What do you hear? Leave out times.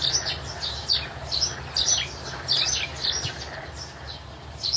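Small birds chirping: short, high chirps in quick, irregular runs, over a faint low steady hum.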